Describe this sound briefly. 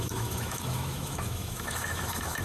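Residual engine coolant trickling and dribbling from the upper radiator hose as it is pulled off the thermostat housing, caught in a rag. A few faint clicks of handling.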